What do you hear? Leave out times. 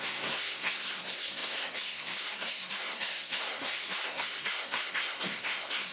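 Long hand sanding block with sandpaper rasping back and forth over cured Total Fair epoxy fairing compound on a wooden boat's bow, in quick, even strokes.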